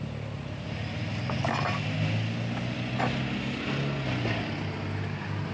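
Wooden bee package being lifted and handled, with a cluster of knocks and clinks about one and a half seconds in and another knock a little later, over a steady low hum.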